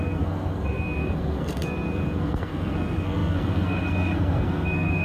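A vehicle's reversing alarm beeping about once a second, each beep about half a second long, over a steady low rumble. There is a single sharp click about halfway through.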